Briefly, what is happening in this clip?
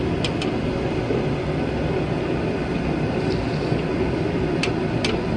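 Sliced onions deep-frying in hot oil in a large iron karahi, browning for a gravy base: a steady sizzle over a low rumble, with several sharp metallic clicks as a long perforated skimmer scrapes and taps the pan.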